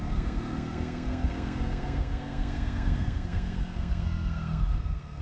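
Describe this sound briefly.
2023 Mutt Razorback 125cc motorcycle's air-cooled engine running under way.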